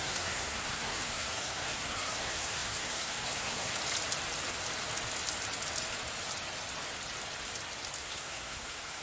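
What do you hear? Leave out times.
Steady rain falling, an even hiss with scattered sharper drop ticks.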